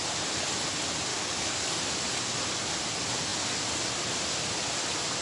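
Waterfall: whitewater pouring and churning among boulders, a loud, steady rush of water.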